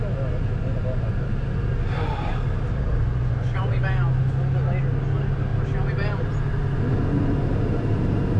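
Semi truck's diesel engine running steadily under way, a constant low drone heard from inside the cab.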